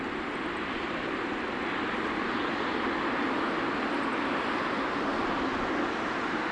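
Boeing 777 freighter's twin GE90 turbofan engines running at taxi power: a steady rushing jet noise that grows slightly louder about one and a half seconds in.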